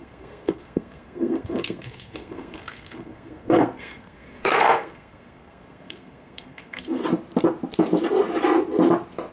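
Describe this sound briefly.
Pliers tearing the welded nickel strips off 18650 lithium-ion cells while pulling a laptop battery pack apart: irregular metallic clicks, scrapes and clinks, with a few louder bursts of clatter.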